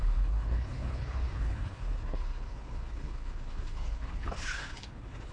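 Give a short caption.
Scania R410 truck's 13-litre six-cylinder diesel running and revving up and down several times as the truck tries to move on an iced-over surface, with a few short hisses of air.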